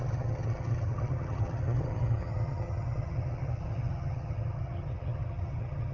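Deep, steady rumble of a man-made volcano attraction's eruption, with an even hiss above it.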